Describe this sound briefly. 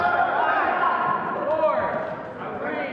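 A basketball bouncing on a gym floor during play, with voices in the background, in a large echoing hall.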